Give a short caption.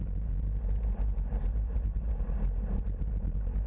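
Wind buffeting the microphone of a handlebar-mounted camera on a moving bike: a loud, steady low rumble with road and tyre noise mixed in.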